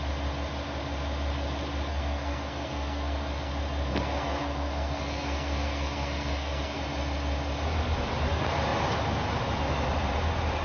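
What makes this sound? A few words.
diesel train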